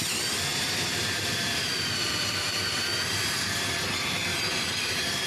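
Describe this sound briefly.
Cordless drill running a hole saw into a particleboard panel: a steady whirring grind with a high whine that wavers in pitch as the cutter bites.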